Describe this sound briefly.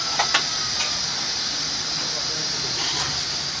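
Aluminium pressure cooker hissing steadily as steam leaks from its valve after the burner has been turned off: the cooker is letting down its pressure. A few faint ticks.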